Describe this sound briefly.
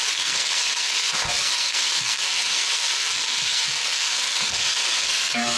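Chopped vegetables (squash, eggplant, tomato and green beans) sizzling steadily in hot oil in a pot, stirred and turned with a wooden spoon.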